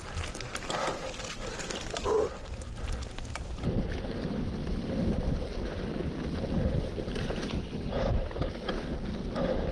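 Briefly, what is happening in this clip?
Mountain bike rolling over a bumpy dirt singletrack, its tyres on the ground and the bike rattling and knocking over bumps, with wind buffeting the camera microphone.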